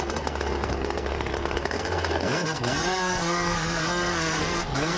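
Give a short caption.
Motocross bike engine heard up close from the handlebars, revving up and dropping back over and over as the rider works the throttle around the track. Its pitch climbs and falls with each burst.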